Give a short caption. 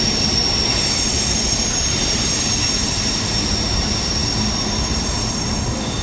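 Steel train wheels squealing on the rails as a train approaches.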